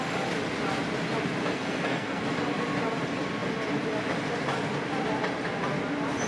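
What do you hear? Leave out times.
Passenger coaches being set into the platform by an EP07 electric locomotive, rolling slowly: a steady rumble of steel wheels on rail with light clicks over the rail joints.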